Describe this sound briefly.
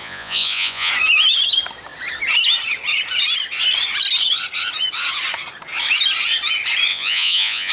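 A flock of rainbow lorikeets chattering, a dense run of overlapping shrill chirps and squawks with only brief lulls.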